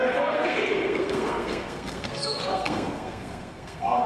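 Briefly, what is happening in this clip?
Basketball game sound in a gymnasium: a basketball bouncing on the hardwood floor amid players' indistinct shouts and talk.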